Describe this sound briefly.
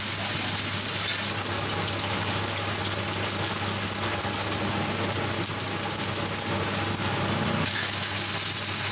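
Batter, egg and shellfish pancakes (hoi tod) sizzling steadily in hot oil on a large flat iron pan, with metal spatulas scraping and tapping on the pan. A faint low hum runs underneath.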